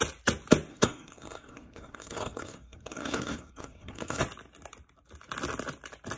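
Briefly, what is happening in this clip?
Plastic Lay's chip bag crinkling as it is handled and a hand reaches inside, in irregular bursts with a few sharp crackles.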